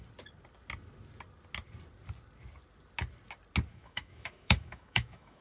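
Rubber brayer rolled back and forth over a heavy layer of old acrylic paint on a gelli plate, giving irregular clicks and taps, with a few sharper ones in the second half.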